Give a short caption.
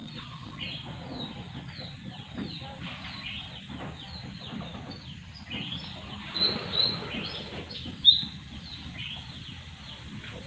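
Small birds chirping over and over, above the crackle of shellfish boiling in a covered pot.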